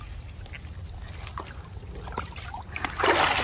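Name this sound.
water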